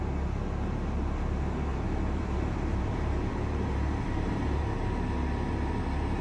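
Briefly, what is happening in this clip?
Several LiuGong single-drum road rollers driving in a line, their diesel engines running with a steady low rumble.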